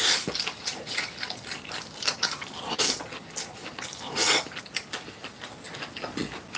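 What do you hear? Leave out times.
Close-miked biting and chewing of fried dumplings: many short, quick mouth clicks and smacks, broken by two brief pauses.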